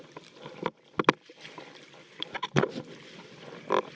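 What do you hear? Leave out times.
Water splashing and sloshing around an action camera mounted on a handheld foil wing, with many irregular sharp knocks and splats as water hits the camera housing.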